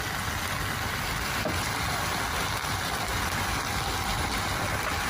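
Broccoli, corn and sweet pepper sautéing in coconut oil in a frying pan: a faint, steady sizzle, with a couple of small ticks from the pan.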